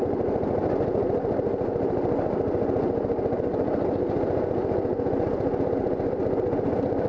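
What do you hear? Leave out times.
Small engine of a railroad speeder (track motorcar) running steadily at cruising speed, with its wheels rolling along the rails. The sound is loud and even, with no change in engine speed.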